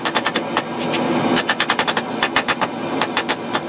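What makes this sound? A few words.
hammer and anvil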